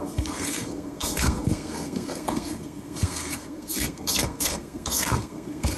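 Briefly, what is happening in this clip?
Silicone spatula stirring dry flour in a stainless steel bowl: quiet, irregular scraping and tapping against the metal.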